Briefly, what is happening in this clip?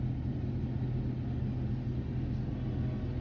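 Empty coal hopper cars of a freight train rolling past, a steady low rumble with a constant low hum underneath.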